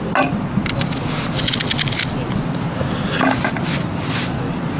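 Small onions being peeled and cut by hand with a knife: a quick run of crackly snips near the middle, and two sharper clicks, the louder about half a second in and another about three and a half seconds in, as pieces land on a steel plate. A low steady hum runs underneath.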